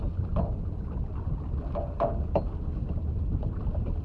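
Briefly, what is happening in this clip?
Steady low rumble aboard a small motorboat, with a few light knocks and clicks.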